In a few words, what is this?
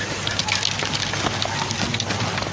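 rustling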